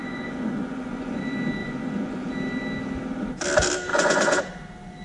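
A faint steady hum, then, about three and a half seconds in, a short two-part electric buzz from the Triumph Rocket III's idle speed control stepper motor as it is driven at the end of the idle speed control adjustment.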